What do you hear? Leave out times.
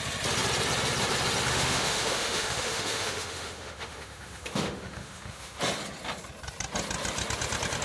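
Old International tractor engine running under load as it pulls a round baler through rice straw, with the baler's machinery working, an engine the driver calls worn out and short of power.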